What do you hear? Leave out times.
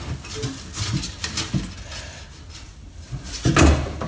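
Hands fitting a Velcro strap onto a tape-measure antenna element on a plywood bench: scattered light clicks and taps.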